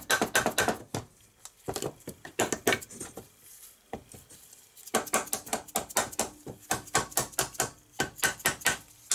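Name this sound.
hammer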